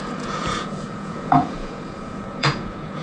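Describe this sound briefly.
A kitchen spoon spreading cooked peppers in a glass casserole dish with a few soft taps.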